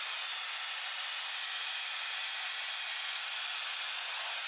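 Hand-held blow dryer running, a loud, steady rush of air as it dries hair.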